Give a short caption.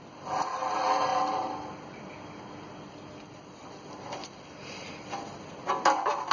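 A few scattered clicks and knocks in a quiet room.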